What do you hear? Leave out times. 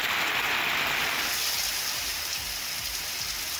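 Rain falling steadily, with motor-vehicle traffic on a wet road.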